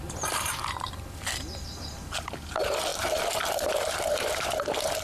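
Garlic cloves in a stone mortar (rolu): a few light clicks as the cloves go in and are handled, then about two and a half seconds in, a dense wet crackling and squishing as the cloves are crushed against the stone.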